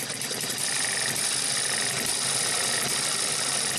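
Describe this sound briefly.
A few sharp clicks.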